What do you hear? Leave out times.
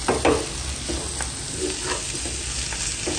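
Spoon stirring cabbage and chana dal in a kadhai, with irregular scraping strokes against the pan over a steady low sizzle.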